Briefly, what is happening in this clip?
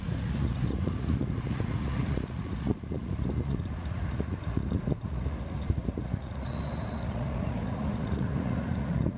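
LATAM Airbus A320-214's CFM56 turbofans at takeoff thrust: a high fan whine that slowly falls in pitch as the jet rolls past, giving way to a deep, steady rumble as it lifts off and climbs away.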